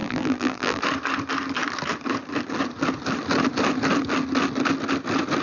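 Ice and salt rattling hard inside a large plastic jar that is being shaken fast, several clattering shakes a second. The jar is the ice-and-salt freezing bath for a bag of ice cream mix.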